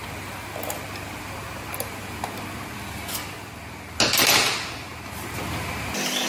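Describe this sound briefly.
Workshop room tone with a steady low hum, broken by brief sharp clatters of metal.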